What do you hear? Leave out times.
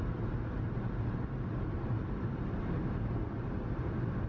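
A car being driven.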